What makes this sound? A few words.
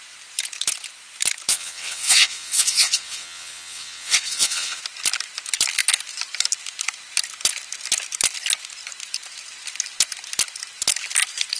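power saw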